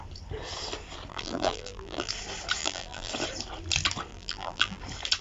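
Mouth sounds of eating duck meat off the bone: chewing, lip smacking and biting, an irregular run of short wet clicks and smacks from several eaters.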